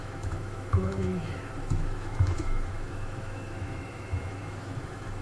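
Computer keyboard keys clicking as a few characters are typed, scattered keystrokes mostly in the first half, then fewer over a steady low hum.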